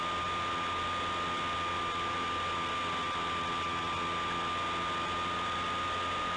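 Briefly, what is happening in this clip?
Electric motor and propeller of an RC biplane running at a steady cruise throttle: a constant high whine over a noisy rush, very loud on the onboard camera's microphone.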